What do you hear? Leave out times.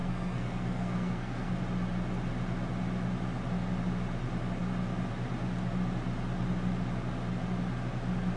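A steady low hum over a faint even hiss, wavering slightly without stopping.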